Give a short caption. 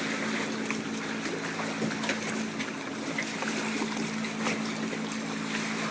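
A steady motor hum, unchanging throughout, with light wind and water noise over it.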